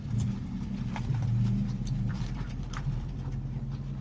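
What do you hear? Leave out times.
A vehicle engine running steadily nearby, with scattered light clicks.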